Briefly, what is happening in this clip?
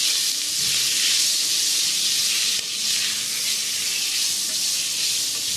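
Diced beef sizzling as it fries in hot bacon fat in a stainless-steel pressure cooker pot: a steady high hiss, with a few faint scrapes as a black slotted spoon stirs the meat.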